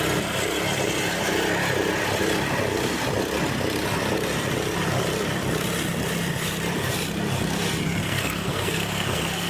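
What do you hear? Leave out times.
Weibang petrol lawn scarifier running steadily under load. Its small single-cylinder four-stroke engine drones throughout, with a dense rough clatter from the spinning blades raking through thatch and turf.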